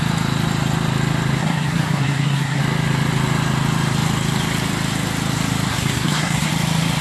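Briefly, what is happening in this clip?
Cub Cadet CC30H riding mower running steadily as it mows over fallen leaves, picking them up into its rear bagger.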